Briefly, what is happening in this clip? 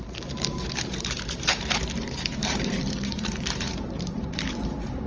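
Crinkling and tearing of a foil Magic: The Gathering Double Masters 2022 draft booster wrapper as it is ripped open.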